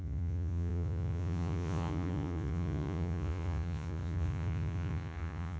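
Opel Astra OPC's 2.0-litre turbocharged petrol engine accelerating through its tuned sports exhaust, heard from inside the cabin. The engine note climbs steadily for about two and a half seconds, then eases and holds at lower revs.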